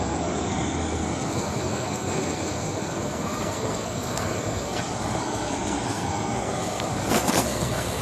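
Steady rushing noise of a flooded, fast-flowing river running past a broken concrete causeway. Two sharp knocks come close together about seven and a half seconds in, the loudest sounds here, with fainter clicks near the end.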